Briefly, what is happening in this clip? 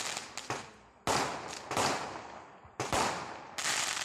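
Aerial fireworks going off in quick succession.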